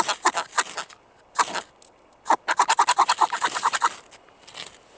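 Ferrocerium rod scraped hard with a knife spine, a string of quick rasping strokes with a fast run of about a dozen in the middle, throwing sparks into a tinder bundle of wood shavings to light a fire.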